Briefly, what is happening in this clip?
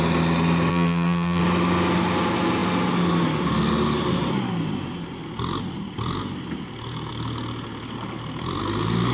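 Kubota M6040 tractor's four-cylinder diesel engine running while working a rice paddy. Its speed repeatedly drops and picks up again.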